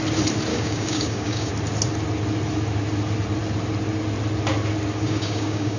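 Macaroni tipped from a steel colander into a pot of soup and stirred with a wooden spoon: a few soft taps and splashes over a steady low hum.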